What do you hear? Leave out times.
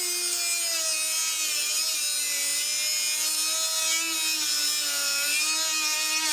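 Dremel rotary tool with a reinforced cut-off wheel cutting through the rusted steel rod of an exhaust hanger. Its steady high whine drops in pitch and wavers as the wheel bites into the metal under load.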